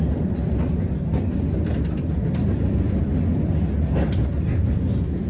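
Heritage electric tram running along its street track, heard from inside the wooden cabin: a steady low rumble of motor and steel wheels on rail, with a few light clicks.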